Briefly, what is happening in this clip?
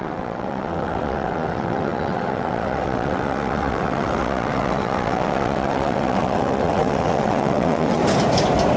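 Steam-hauled heritage passenger train running on the rails, with a steady rushing noise and rail-joint clickety-clack.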